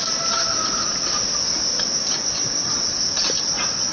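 Steady, high-pitched chorus of insects, with a few faint ticks.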